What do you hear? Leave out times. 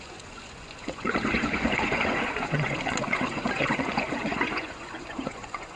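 Scuba diver breathing through a regulator underwater, in about three slow cycles.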